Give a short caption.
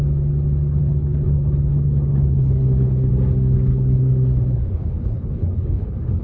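Car driving on a rain-wet road, heard from inside the cabin: a steady low engine and road rumble.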